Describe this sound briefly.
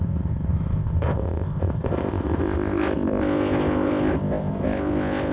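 Pit bikes running, heard from trackside.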